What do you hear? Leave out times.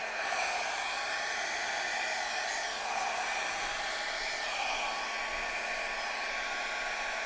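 Handheld hair dryer running continuously with a steady whoosh and a faint hum, blowing air across wet acrylic pour paint on a canvas.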